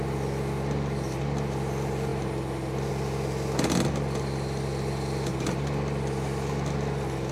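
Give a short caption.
Chinese mini excavator's small engine running steadily as it works the rake through weeds.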